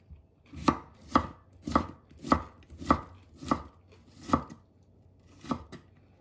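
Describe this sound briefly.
Chef's knife slicing a cucumber into thin strips on a wooden cutting board: about thirteen crisp cuts, each a short crunch through the cucumber ending in a knock on the board.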